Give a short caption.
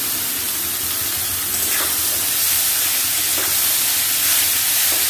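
Oil sizzling steadily in a kadai where potato pieces are frying under a heap of freshly added grated raw papaya.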